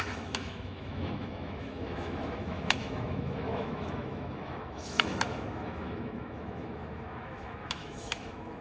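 Sharp cracks of a bat hitting tossed baseballs in toss batting, one every two to three seconds, some followed closely by a second knock, over a steady outdoor murmur.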